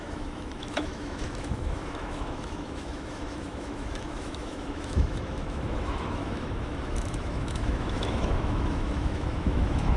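Wind buffeting a GoPro action camera's microphone, with tyre rumble, while riding an electric bike on the road; it grows louder over the last few seconds.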